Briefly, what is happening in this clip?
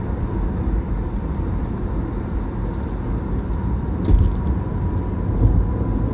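Car cabin road noise at freeway speed: a steady low rumble of tyres and engine, with a faint thin whine and a few short sharp knocks or clicks here and there.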